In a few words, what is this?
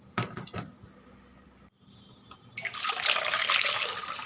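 pouring water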